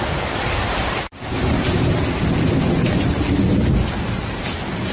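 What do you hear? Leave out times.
Heavy rain pouring down steadily, with thunder rolling low several times.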